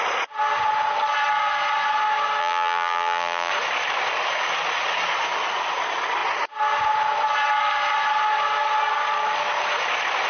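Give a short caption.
Battery-powered toy train running along its track: a steady, loud whirring and rattling of the motor and wheels with a whine that comes and goes.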